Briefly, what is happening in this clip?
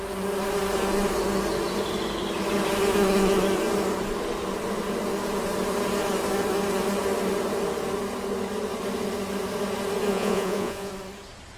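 Bees buzzing close to the microphone.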